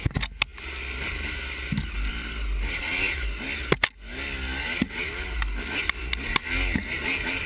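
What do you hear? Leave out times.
Dirt bike engine revving up and down as it is ridden along a rough trail, heard close from a handlebar-mounted camera, over a heavy low rumble.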